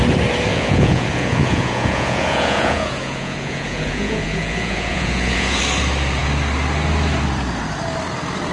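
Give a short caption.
A car driving past on the street.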